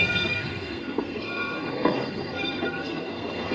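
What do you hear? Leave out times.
Passenger coaches rolling slowly past at close range, their wheels clattering over the rails with a thin on-and-off squeal of steel wheels on the track.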